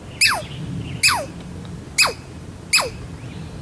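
Squirrel calling: four short whistled calls, each sliding quickly down in pitch, about one a second.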